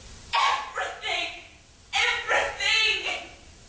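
Performers' voices making short, high-pitched wordless calls in two bursts, one about half a second in and one about two seconds in.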